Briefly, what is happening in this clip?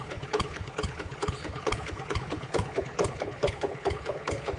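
Engine idling steadily, with a rapid, even knocking beat.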